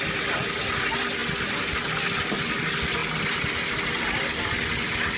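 Steady street-market background noise: a low hum with an even wash of sound and a faint click or two.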